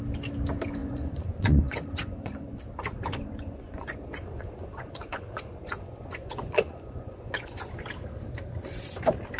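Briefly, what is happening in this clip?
Water slapping and lapping irregularly against a small sailboat's hull, over a steady low rumble of wind on the microphone.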